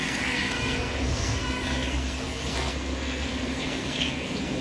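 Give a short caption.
Air-conditioned coach bus under way: a steady low engine and road rumble with a constant hum.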